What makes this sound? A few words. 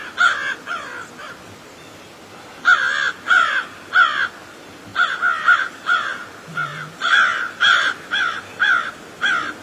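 crow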